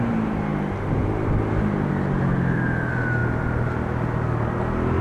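A motor vehicle's engine running, its pitch dropping near the start and rising again about two seconds in, over a steady rushing noise.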